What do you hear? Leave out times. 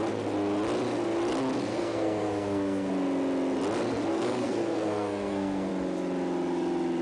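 Porsche 944 Turbo's turbocharged inline-four, with a Garrett GT turbo, running on its first start-up after a custom build.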